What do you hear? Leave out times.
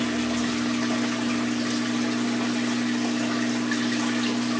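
Reef aquarium's pump and circulating water running: a steady wash of moving water over a constant low hum.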